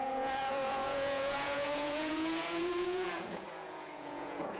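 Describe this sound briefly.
Ferrari FXX-K Evo's V12 engine running hard as the car passes, its pitch climbing.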